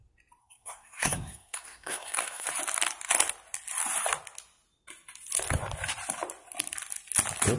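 Cardboard mailer being torn open and a T-shirt in a plastic polybag pulled out: tearing, rustling and crinkling in bursts, with a short pause about halfway.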